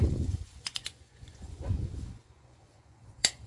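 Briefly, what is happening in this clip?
Ratchet head of a long torque wrench clicking in short runs of a few clicks as connecting-rod cap nuts on a MerCruiser 3.0 L engine are turned down on the first 20 ft-lb tightening pass.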